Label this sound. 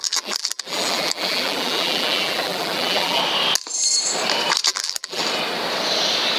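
air rifle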